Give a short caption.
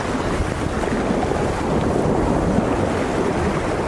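Small sea waves washing over shore rocks, a steady surf noise.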